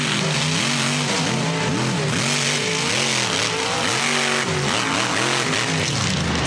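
Mega truck engines at full throttle racing in the dirt, among them a rat rod's supercharged big-block V8. The engine pitch rises and falls over and over, about every half second, over a loud hiss of spinning tyres and flying dirt.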